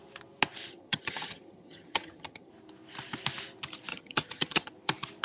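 Typing on a computer keyboard, a run of irregular keystroke clicks as a line of text is entered.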